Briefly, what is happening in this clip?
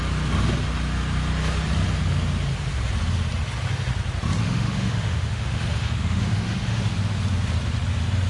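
Off-road vehicle engines running as an ATV and a side-by-side UTV drive through a shallow river.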